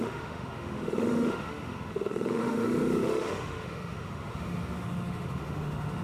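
Yamaha Mio Z scooter's single-cylinder engine blipped on the throttle with its CVT cover off and the belt drive spinning, each blip carrying a rough, rapid rattle from the CVT, the 'kletek-kletek' noise being traced there. After about three and a half seconds it settles to a steadier idle.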